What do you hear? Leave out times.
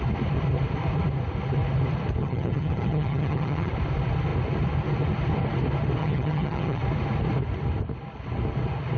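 Steady wind rush and road noise on the microphone of a camera mounted on a road bike riding at speed.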